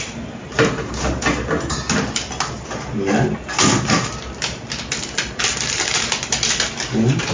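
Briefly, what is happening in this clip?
Irregular crinkling and clicking of a foil seasoning sachet being handled and shaken, with hands working sliced fish in a stainless steel bowl.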